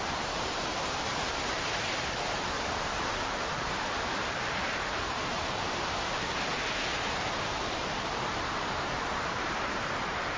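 Storm wind and rough sea: a steady rush of noise that swells about every five seconds.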